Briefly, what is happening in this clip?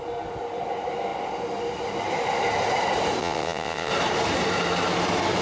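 JR East Yamanote Line E235-series electric train passing over a level crossing.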